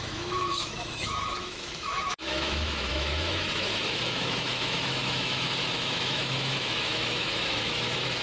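A truck's reversing alarm beeping about twice a second; after a sudden cut about two seconds in, a heavy truck's diesel engine runs hard under load with a steady rushing hiss, working to pull out of deep mud.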